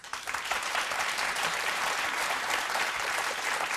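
Studio audience applauding: dense clapping that swells quickly at the start and then holds steady.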